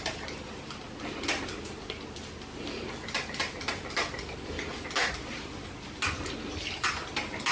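Small pump-spray bottle of hair scalp lotion squirting onto the scalp in short, faint hisses, about eight of them at irregular intervals.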